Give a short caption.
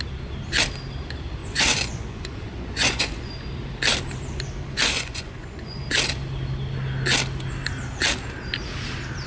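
Ferro rod from a Wolfgangs Ambulo kit struck with the spine of a knife.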